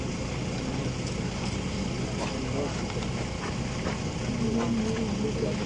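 Low, indistinct talk among a group of people over a steady low hum, one voice becoming clearer near the end.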